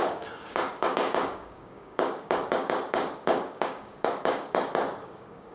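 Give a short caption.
Chalk writing on a blackboard: an irregular run of sharp taps and knocks as the chalk strikes the board, about twenty in all.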